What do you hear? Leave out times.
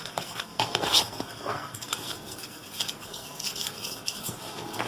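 Scissors snipping through patterned paper, with the paper rustling and crackling as it is handled between cuts, in irregular spurts.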